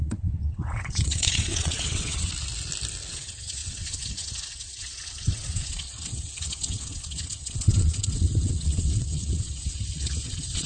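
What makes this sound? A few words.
running water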